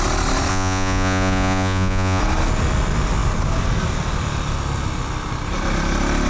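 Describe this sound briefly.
KTM Duke 390's single-cylinder engine and exhaust under way, its note climbing in pitch in repeated steps as it accelerates.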